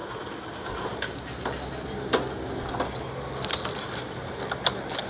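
Motorcycle at a standstill with a low, steady hum under it, and scattered light metallic clicks and jingles, the clearest about two seconds in.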